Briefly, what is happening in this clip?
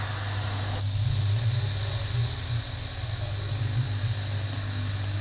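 PM30-MV milling machine cutting a metal part with an end mill under flood coolant: a steady spindle hum with a high-pitched whine from the cut, over the hiss and splash of coolant.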